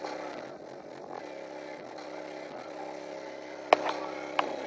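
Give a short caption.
Kole Audio KMX SPL subwoofer, driven by a Boss Audio Phantom class D amplifier, playing bass in a car.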